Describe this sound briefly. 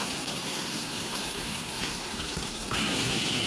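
Trout fillets frying skin-side down in butter in a steel pan on a gas camp stove: a steady sizzle.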